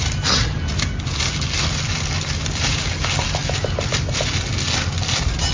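Thin clear plastic bag crinkling and rustling in irregular bursts as a dog pushes its muzzle into it and licks inside.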